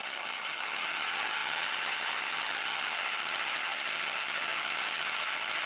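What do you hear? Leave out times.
A homemade variable-speed paint shaker, a power tool's motor rapidly shaking a clamped bottle of water-based primer back and forth to mix its settled sludge.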